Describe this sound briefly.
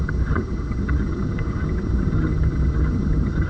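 Steady rolling noise of a ride along a wet tarmac path.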